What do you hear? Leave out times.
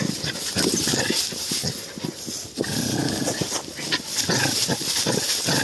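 A dog growling and grunting in short, irregular spells while it tugs at something it has snatched and won't give up.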